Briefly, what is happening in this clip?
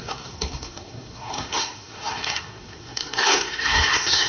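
Hands handling small plastic toy cases and squishy toys close to the microphone.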